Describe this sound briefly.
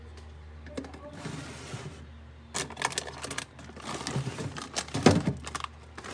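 Refrigerator humming with its door open while things are moved about inside: clicks and knocks against shelves and bottles and the crinkle of a plastic snack bag.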